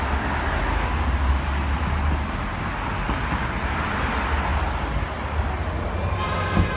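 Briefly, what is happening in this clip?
Busy street traffic.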